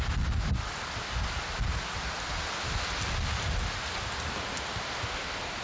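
Wind buffeting the microphone outdoors in gusts, low rumbles over a steady hiss, heaviest in the first second and easing after.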